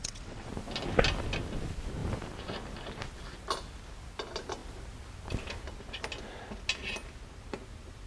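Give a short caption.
Aluminum floorboard skid plate knocking and clanking against the UTV's underside while it is held in place and the factory bolts with cup washers are started by hand.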